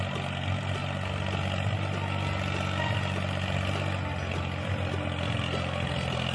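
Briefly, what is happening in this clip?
Tractor engine running steadily with a low, even rumble, the engine sound of a miniature toy tractor driving.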